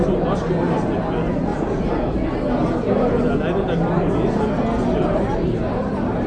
In a packed restaurant the crowd is rather talking than eating.
Münster, Germany, 1 October 2009